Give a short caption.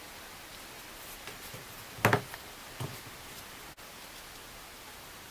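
Small wooden pieces handled on a wooden workbench.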